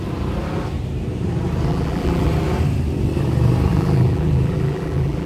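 Engine rumble of a motor vehicle on a nearby road, picked up by a phone's microphone. It grows louder from about one and a half seconds in and eases slightly near the end.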